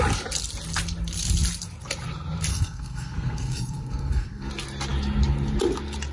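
A wet, soapy sponge squishing as it is rubbed over a Boxer dog's coat, with water dripping onto paving stones. A single sharp click about five and a half seconds in.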